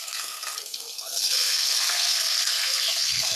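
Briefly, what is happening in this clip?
Thin-sliced bitter gourd sizzling as it drops into hot oil with fried garlic in a nonstick kadai.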